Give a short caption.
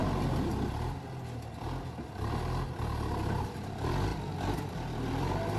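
Farm tractor's diesel engine working under load, revving up and down repeatedly.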